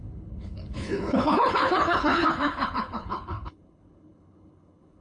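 A person laughing for a few seconds, in a quick pulsing run that starts about half a second in and cuts off abruptly before the end, leaving near silence.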